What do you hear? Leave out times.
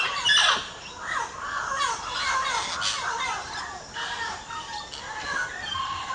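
A flock of parrots calling at once from a clay lick.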